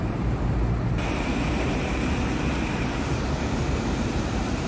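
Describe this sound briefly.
Steady road-traffic noise with a deep rumble.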